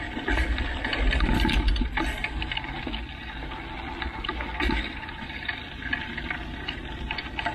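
Mountain bike ridden over dry, rutted sand: wind buffeting the microphone and tyre rumble, with scattered clicks and rattles from the bike. The buffeting is heaviest about one and a half seconds in.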